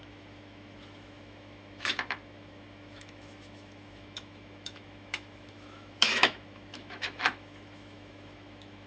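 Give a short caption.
Handling noise from a floppy drive's sheet-metal casing: scattered short metallic clicks and rattles as it is turned over in the hands and tape is pulled off its sides.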